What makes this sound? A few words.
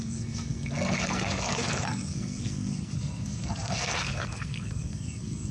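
water splashing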